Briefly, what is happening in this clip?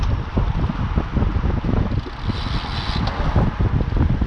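Heavy wind buffeting on a bike-mounted camera's microphone over the road and tyre noise of a group of road bikes riding together.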